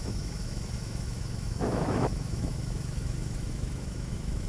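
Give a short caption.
Motorcycle riding along a road: a steady low engine and road rumble.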